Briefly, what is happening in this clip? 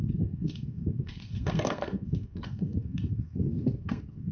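Plastic pens and markers clattering and knocking against each other and the desktop as they are handled and sorted.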